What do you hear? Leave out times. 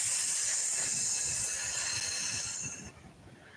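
A woman breathing out a long hissing 'sss', the qigong healing sound for the lungs.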